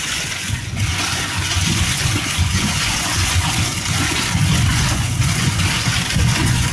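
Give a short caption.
Heavy rain beating on a car's windshield and roof, heard from inside the cabin, over the steady low rumble of the car driving on a flooded road.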